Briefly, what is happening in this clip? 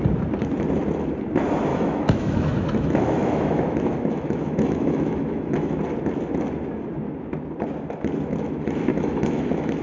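Many fireworks going off.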